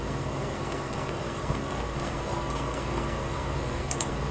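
A few computer mouse clicks, one right at the start and a quick pair about three and a half seconds in, with fainter ticks between, over a steady low electrical hum from the computer setup.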